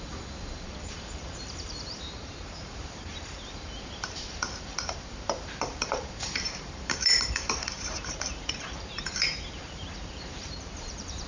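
Metal fork stirring dry flour, sugar and cocoa powder in a ceramic mug, scraping and clinking against the mug. The clinks start about three and a half seconds in and run for about five seconds, with the sharpest one a little past the middle.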